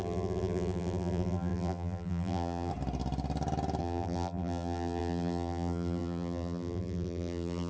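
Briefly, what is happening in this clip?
Kawasaki Z400's parallel-twin engine running loud through an aftermarket exhaust at steady revs.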